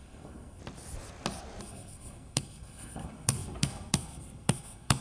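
Chalk writing on a blackboard: a string of short, sharp taps and scrapes, starting about one and a half seconds in and coming faster in the second half.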